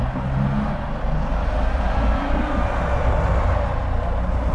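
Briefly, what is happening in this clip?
City street traffic: vehicle engines and tyre noise passing, over a steady low rumble.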